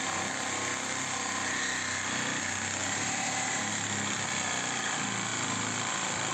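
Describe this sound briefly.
Corded reciprocating saw running steadily, its blade sawing through the sheet-metal roof pillar of a car body with a rough, buzzing rasp.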